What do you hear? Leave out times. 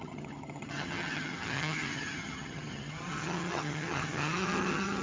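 Two-stroke chainsaws running at full throttle while cutting through a log together, the engine pitch sagging and recovering again and again as the chains load in the wood.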